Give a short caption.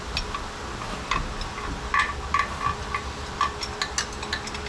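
Light metallic clicks and clinks as a power steering pump and its bracket and bolts are handled and fitted against the front of the engine.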